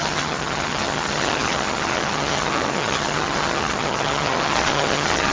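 Steady rushing of flowing water, an even hiss with no rhythm or breaks.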